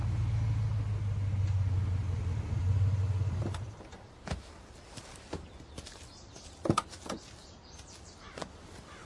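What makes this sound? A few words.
car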